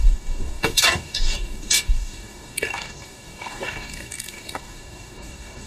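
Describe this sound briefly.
Handling noises from a plastic fish-measuring board being moved and knocked against the kayak, with dripping water: a series of short knocks and clicks.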